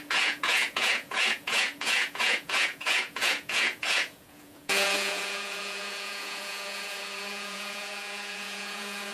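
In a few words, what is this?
rasp and sander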